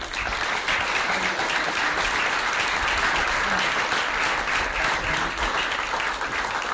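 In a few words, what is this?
applause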